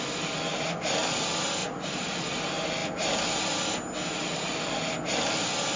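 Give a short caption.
Flatbed inkjet T-shirt printer with an Epson DX5 print head printing: the print-head carriage shuttles back and forth across the garment.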